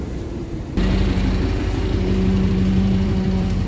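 Scania R500's V8 diesel engine running steadily. About a second in the sound changes abruptly to a different steady engine note, as at a cut.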